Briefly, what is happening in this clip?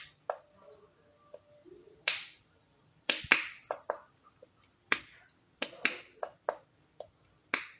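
Bubbles of a pop-it fidget spinner being pressed in by fingers: a string of about twenty short, sharp pops at an uneven pace, often two in quick succession.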